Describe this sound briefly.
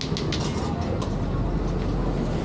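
Busy market ambience: steady crowd chatter over a dense background noise.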